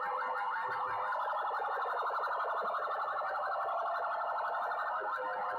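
A stack of aluminium horn loudspeakers from a competition sound rig blaring a loud, distorted siren-like tone at full volume, with a fast warble strongest in the middle.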